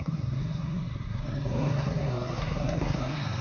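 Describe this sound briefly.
Honda Rancher 420 ATV's single-cylinder engine running under load in deep mud, revving up and down repeatedly.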